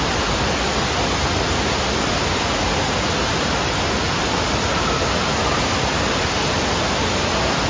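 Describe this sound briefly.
Steady rush of water pumped up the slope of an indoor sheet-wave surf machine, a loud, even roar with no breaks.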